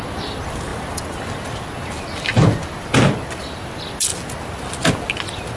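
Car doors of a Chevrolet Tracker SUV being shut: four short thuds and clicks over about two and a half seconds, the first two the loudest.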